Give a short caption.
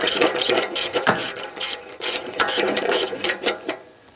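Ratchet wrench with a 12 mm socket clicking rapidly as exhaust manifold heat shield bolts are turned out, in two long spells with a short pause between them.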